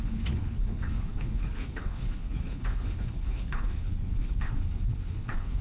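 Hydraulic floor jack being pumped by its long handle to lift the front of a car, a short click or creak with each stroke about once a second, over a steady low rumble.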